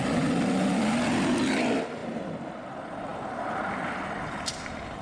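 BMW Z4 sports car engine revving, its pitch rising for about two seconds, then dropping to a quieter run.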